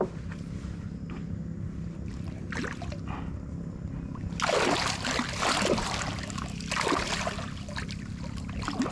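Splashing at the water surface as a hooked matrinxã thrashes while it is hauled up from a longline to the canoe. Several loud bursts of splashing come about halfway through.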